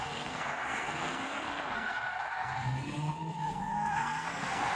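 Box Chevy with a 355 small-block V8 doing donuts: the engine revs hard while the rear tires squeal steadily on the pavement. The engine note rises and falls as the car circles, getting a little louder as it swings close about four seconds in.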